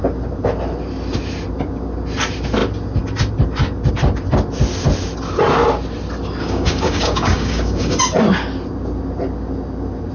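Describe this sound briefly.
Small plastic toys and glass nail polish bottles being set down on and in a cardboard box: a string of light knocks and taps.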